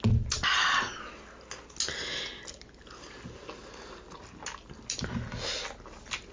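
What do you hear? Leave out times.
Close-miked eating sounds.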